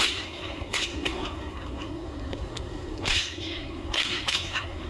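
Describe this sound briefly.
An 8 ft rubber martial arts whip.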